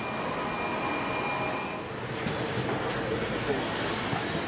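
Aircraft turbine whine over a steady rushing noise. Several high tones hold steady over the rush for about two seconds, then fade, leaving the rush alone.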